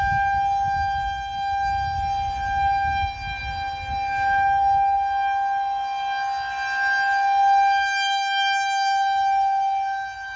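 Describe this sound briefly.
Federal Signal 2001-130 outdoor warning siren sounding a loud, steady-pitched tone for a tornado warning.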